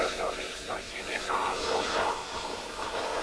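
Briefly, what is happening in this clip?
Speedway motorcycles' 500 cc single-cylinder methanol engines racing, their pitch rising and falling over and over as the riders throttle through the bends.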